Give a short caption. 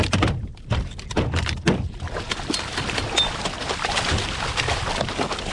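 A gaffed kingfish thrashing at the surface beside a kayak, slapping and splashing the water and knocking against the hull.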